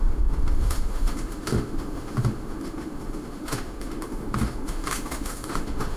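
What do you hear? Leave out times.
Foil-wrapped hockey card packs (2013-14 Panini Rookie Anthology) being handled and sorted into piles: a quick run of wrapper crinkles and packs clicking and tapping against each other and the table.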